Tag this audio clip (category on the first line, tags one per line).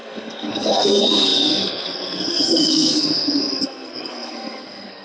Sound effects > Vehicles
city
Tram
urban